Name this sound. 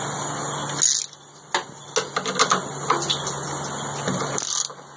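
ratchet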